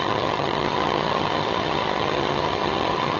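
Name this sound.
diesel railcar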